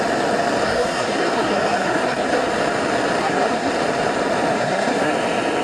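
Handheld gas torch burning with a steady hiss, heating a spark plug seized by rust in a cylinder head so that expansion will break the rust weld.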